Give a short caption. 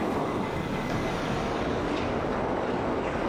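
NYC Subway R68 train running along the track.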